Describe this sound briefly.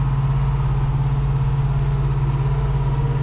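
Kramer wheel loader's diesel engine running steadily, heard from inside the cab, with a fainter whine that rises and falls in pitch as the machine drives along carrying a log.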